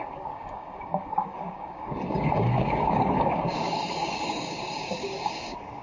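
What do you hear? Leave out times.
Scuba diver breathing through a regulator underwater.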